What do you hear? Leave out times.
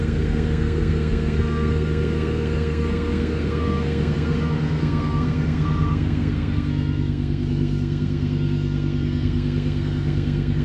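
Trackless MT6 tractor's diesel engine running steadily while it maneuvers.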